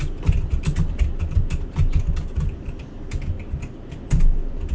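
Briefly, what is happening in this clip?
Rapid, irregular clicking and tapping, with low thumps underneath.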